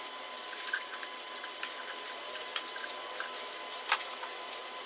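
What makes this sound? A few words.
electric drill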